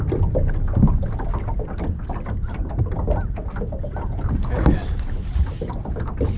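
Lake water lapping against a bass boat's hull under a low rumble of wind, with small clicks and knocks from a spinning reel being cranked. One sharper knock comes about four and a half seconds in, and a rushing hiss comes in near the end.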